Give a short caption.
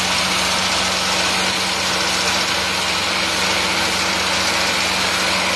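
Kubota Skyroad R.L.451 combine harvester running steadily under load as it cuts and threshes ripe rice, a continuous engine and machinery drone.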